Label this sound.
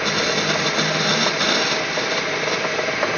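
lathe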